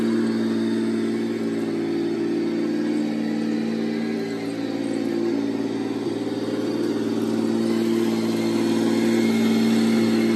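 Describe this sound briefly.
Recorded Challenger 1 tank V12 diesel engine sound played by a Clark TK80 sound module through a small speaker on a 1/16-scale RC tank chassis as it drives, with the whine of its gearboxes and tracks underneath.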